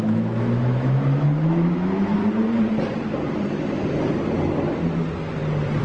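BMW M car's twin-turbo straight-six accelerating through its exhaust inside a parking garage. The engine note climbs over about three seconds, drops back, holds steady, then climbs again near the end.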